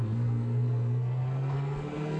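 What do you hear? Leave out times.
Suzuki Swift GTi MKII rally car's 1.3-litre twin-cam four-cylinder engine, loud inside the cabin, driven hard through the gears with the note rising and falling.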